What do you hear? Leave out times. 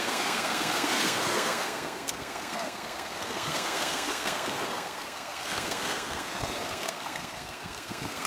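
Small waves washing in over a shallow sandy beach: a steady rushing of surf that swells and eases.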